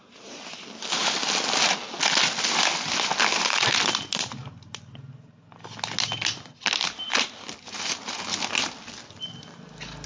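Thin plastic carrier bag crinkling and rustling as hands rummage through it among packaged snacks and bottles: a dense run of crackling for the first few seconds, then scattered sharper crinkles and clicks.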